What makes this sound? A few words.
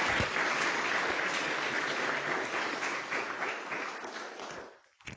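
applause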